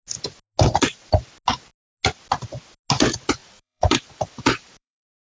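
Typing on a computer keyboard: faint, uneven key clicks, some single and some in quick runs.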